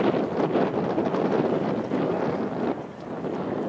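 Wind blowing across the microphone: a loud, steady rush that eases a little near the end.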